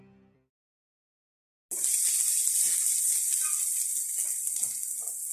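Onion and garlic sizzling in hot oil in a metal pan, stirred with a wooden spatula that taps and scrapes faintly against the pan. The sizzle starts suddenly about one and a half seconds in, after a short silence.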